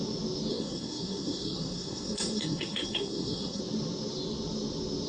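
A short run of about five faint clicks of a metal chain necklace and its clasp being worked behind the neck, a little before the middle, over quiet room tone.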